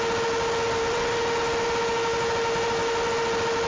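Loud, steady static hiss with a constant buzzing tone and its overtones, the noise of an analog FPV video link breaking up.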